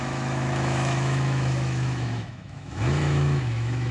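Monster truck engine revving hard and held at high revs. About two seconds in it briefly backs off the throttle, then quickly revs back up.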